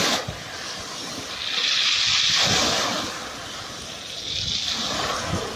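Small sea waves washing onto the beach, each wash a hiss that swells and fades, three times, over wind rumbling on the microphone.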